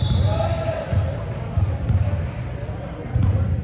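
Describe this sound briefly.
Basketball bouncing on a hardwood gym floor in irregular thuds, with voices echoing around the hall.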